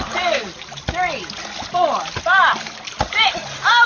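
Children and a woman calling out in short rising-and-falling cries while water splashes in a swimming pool.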